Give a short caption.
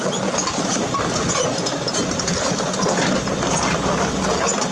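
Kobelco SK200 excavator's diesel engine running steadily, a constant low hum under a dense mechanical noise.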